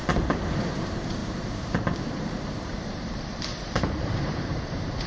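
Aerial fireworks bursting: about half a dozen sharp bangs at irregular intervals over a steady low rumble.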